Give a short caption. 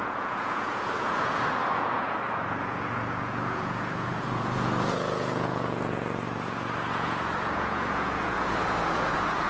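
Road traffic on a multi-lane road: a steady rush of car tyres passing.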